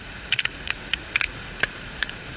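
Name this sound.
motorcycle in rain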